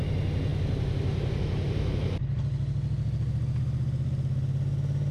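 Yamaha MT-07's parallel-twin engine running on the move, with a rushing noise over it. About two and a half seconds in, the rush cuts off suddenly and the engine carries on at a steady, even note.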